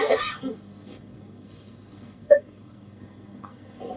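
A short, loud cough at the start, then low room noise broken by a single sharp click about two and a half seconds in.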